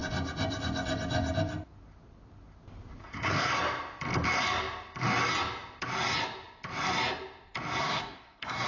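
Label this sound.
file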